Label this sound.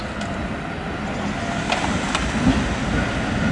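train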